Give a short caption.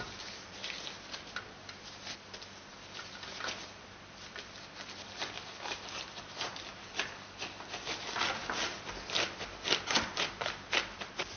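Plastic wrap crinkling and rustling as a plastic cake scraper is pushed over it to press and smooth shortbread dough in a parchment-lined pan, in repeated scraping strokes.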